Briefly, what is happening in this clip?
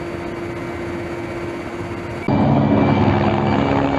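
Military helicopters, in an edited sequence of shots.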